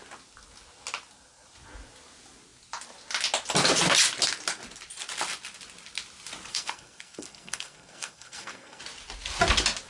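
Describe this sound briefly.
Rustling, crunching and clattering as someone steps and climbs through a pile of junk and debris.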